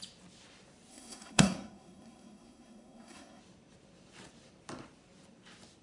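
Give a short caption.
Hands pressing and folding soft yeast dough on a worktop to knock the gas out and shape it into a ball: quiet handling noise with a few sharp thumps.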